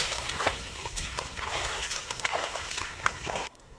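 Wading footsteps splashing and sloshing through shallow floodwater, a busy run of irregular splashes that cuts off abruptly about three and a half seconds in.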